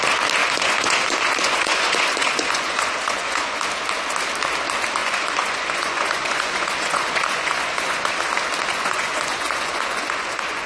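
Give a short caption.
Audience applauding.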